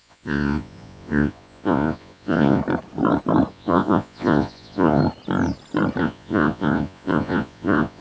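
Wild boar grunting over and over, short rough grunts about two a second, while it forages.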